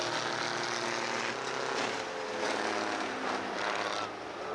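Several semi trucks' two-stroke Detroit Diesel engines running hard under racing load, with a continuous multi-engine sound whose pitch falls somewhat about halfway through.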